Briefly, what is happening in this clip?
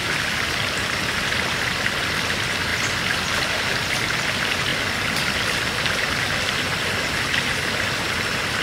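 Steady rush of stream water flowing, with a few faint scattered ticks.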